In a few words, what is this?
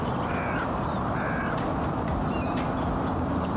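crow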